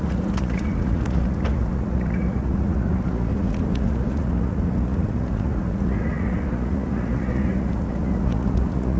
berlin, plänterwald: spree - the city, the country & me: spree river bank
cracking ice of the frozen spree river, crows, distant sounds from the power station klingenberg, joggers and promenaders, a tree rustling in the wind
the city, the country & me: january 26, 2014
26 January 2014, 15:27